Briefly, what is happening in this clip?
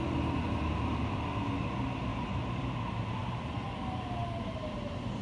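Sydney Trains Waratah A-set electric train pulling slowly into the platform, its traction motors whining in a tone that falls as it slows.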